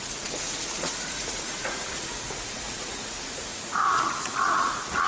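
A crow cawing three times in quick succession about four seconds in, harsh and loud, over a steady outdoor background hiss.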